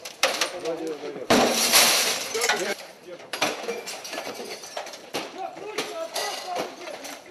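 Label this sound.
breaking glass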